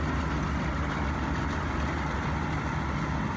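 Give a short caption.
Tracked rice combine harvester with a Hino turbo-diesel engine running steadily under load as it cuts and threshes, with a faint high whine over the engine.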